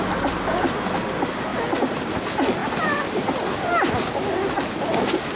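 Two-week-old rough collie puppies squeaking, with a few short high squeaks about two and a half and three and a half seconds in, among many small soft clicks.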